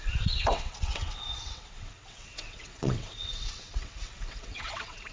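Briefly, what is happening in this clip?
Small boat on a river: low wind rumble with occasional knocks of the bamboo rod and the angler against the hull, and a bird calling over and over in short high notes.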